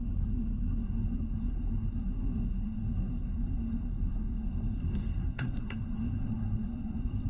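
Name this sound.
lock parts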